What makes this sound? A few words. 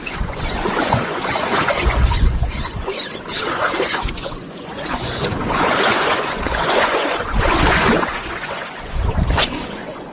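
fishing reel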